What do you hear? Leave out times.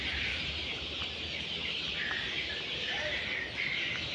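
Many birds chirping and peeping at once in a dense, unbroken chorus, with a couple of low thumps.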